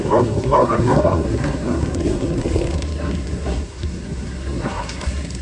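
Wind buffeting the microphone and tyre noise from a bicycle rolling along an asphalt lane, a steady low rumble that eases after about four seconds. A few short pitched calls or squeaks sound in the first second and a half, with fainter ones later.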